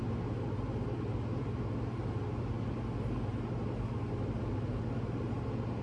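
Steady low hum with an even hiss over it, unchanging throughout: background room noise.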